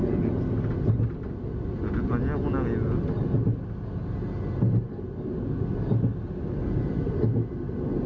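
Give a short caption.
Cabin noise inside an X73500 diesel railcar on the move: a steady low rumble of the engine and wheels on the rails, with occasional short clicks and knocks.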